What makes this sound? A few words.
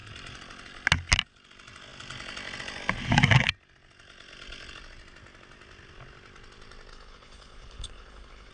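chainsaw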